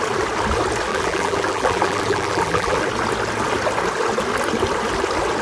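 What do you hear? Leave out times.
Shallow rocky stream running over and between stones in a small cascade, a steady, even water sound with no breaks.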